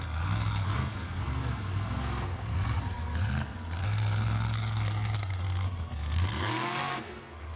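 Monster truck engine running hard at high revs as a steady drone, then, about six seconds in, revving up and down in a few quick surges as the truck launches into a jump.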